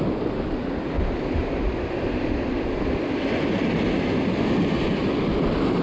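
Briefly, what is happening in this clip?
Ocean surf breaking and washing over shore rocks: a continuous rushing and churning of water.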